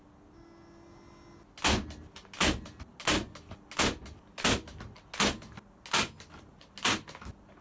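Brad nailer driving nails into wood: ten sharp shots, one about every three-quarters of a second, starting about one and a half seconds in.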